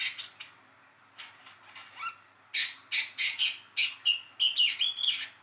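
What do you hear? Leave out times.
Young male brown-throated sunbird (wiceh trotol) singing its rapid 'ngeriwik' twitter: quick high chirps and short downward-sliding notes in busy bursts, with brief pauses between them.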